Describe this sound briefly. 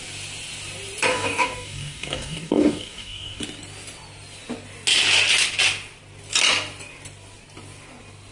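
Puris deep-frying in hot oil in a metal pan.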